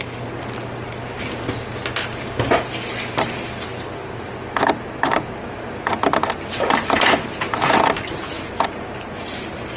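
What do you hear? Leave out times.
Handling noise: thin plastic gloves crinkling, with scattered light clicks and taps as a small polishing block and a tube of polishing compound are handled against a 3D-printed resin diamond.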